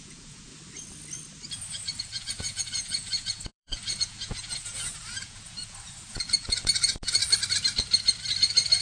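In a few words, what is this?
songbirds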